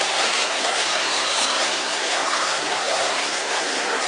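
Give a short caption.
Steady rush and ripple of lake water washing along a moving shikara's hull, with a few faint clicks.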